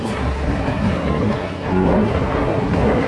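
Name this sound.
wind noise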